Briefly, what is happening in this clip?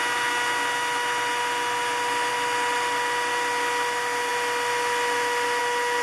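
CNC router spindle running with a steady high whine while its bit cuts through 3/4-inch foam PVC, with a dense cutting hiss throughout.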